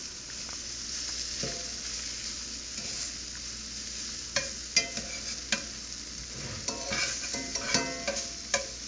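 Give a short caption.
Flour-dredged alligator meat frying in a cast-iron skillet with a thin film of spray olive oil, a steady sizzle. Metal tongs turning the pieces click and scrape against the pan now and then.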